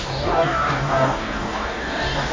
Malia, Horizon Beach Hotel - conversation in foreign language
a few guys talking in a language i think was Arabic. on a porch in front of their hotel room under my balcony. their voices recorded as if they were in an adjacent room but the distance was much more.